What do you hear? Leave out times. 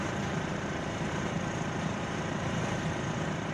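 Small diesel engine of a wheeled concrete mixer running steadily, turning the tilted drum as it pours out its mix.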